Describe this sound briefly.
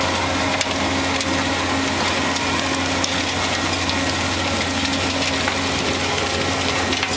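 Backers 3-mtal star screen running steadily: its Perkins diesel engine and driven screen and conveyors give a constant low hum, under a continuous rattle of compost and wood chips being screened and falling off the conveyors onto piles.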